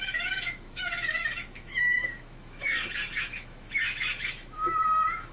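Reconstructed Velociraptor vocalizations from a dinosaur vocalization study: six short rasping calls, about one a second, two of them ending in a brief whistle-like note.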